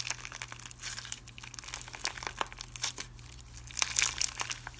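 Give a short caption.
Clear slime packed with polymer-clay dragon-fruit slices being squeezed and kneaded by hand.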